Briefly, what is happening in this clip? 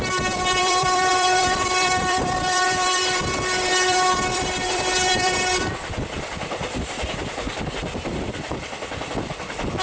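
Horn of the WAP-4 electric locomotive hauling the train, sounded in five long blasts at one steady pitch.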